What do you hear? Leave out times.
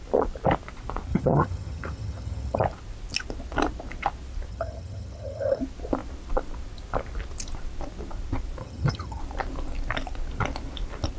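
Close-miked eating sounds: bites into madeleines and chewing, with crisp crunches here and there.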